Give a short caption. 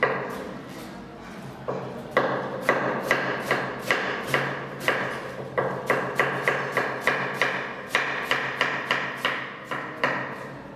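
Kitchen knife shredding cabbage on a wooden cutting board.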